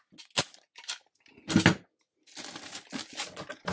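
Clear packing tape pulled off a tape-gun dispenser and laid across a cardboard mailer: a few short sharp tape screeches in the first two seconds, the loudest near the middle, then a run of rapid crackling as the tape is pressed and smoothed onto the cardboard.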